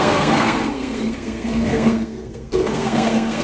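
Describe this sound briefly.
Metal spatula drawn through liquid epoxy floor coating (liquid porcelain) over a tiled floor, scraping and swishing in two long strokes.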